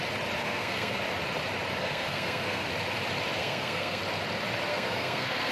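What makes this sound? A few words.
ocean surf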